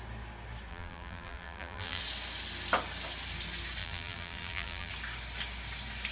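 Bathroom sink tap turned on about a third of the way in, water running steadily into the basin as hands are washed under it, with a sharp click shortly after it starts.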